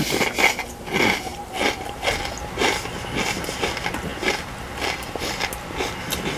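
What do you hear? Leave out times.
A person biting into and chewing baked potato chips.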